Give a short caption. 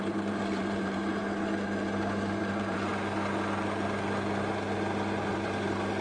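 Record Power benchtop pillar drill running at speed with a Forstner bit boring steadily into softwood: a steady motor hum under continuous cutting noise as big shavings pour out. The drill is running too fast for the bit and is heating up a little.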